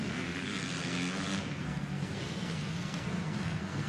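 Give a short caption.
Motocross bikes running on a dirt track, their engines revving up and down as they pass through the corners. Several engines are heard together.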